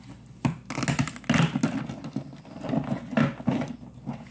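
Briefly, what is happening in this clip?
Zip-top plastic bags of frozen blue crabs being handled and shifted on wire freezer shelves: crinkling plastic with irregular cracks and knocks of the hard frozen crabs.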